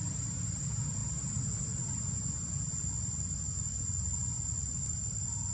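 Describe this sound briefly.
Steady, high-pitched drone of insects, one unbroken tone, over a low steady rumble.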